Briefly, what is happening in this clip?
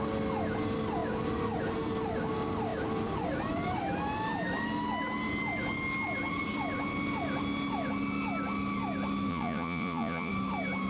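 Fire engine's sirens sounding during an emergency response, heard from the engine itself.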